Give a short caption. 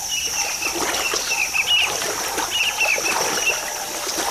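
Savanna bird chorus of short chirps over a steady high insect drone.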